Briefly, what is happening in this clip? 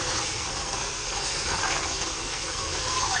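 Several 1:32 FLY slot cars lapping a plastic Scalextric track: a steady whirring hiss of small electric motors and wheels running along the slotted track.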